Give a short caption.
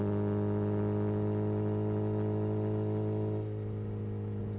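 Suzuki B-King's inline-four engine and exhaust under way, with a deep note. The engine revs up in gear.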